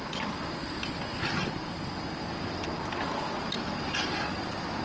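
Portable gas cartridge stove burning with a steady hiss on a nearly empty cartridge, with a few light clicks and knocks.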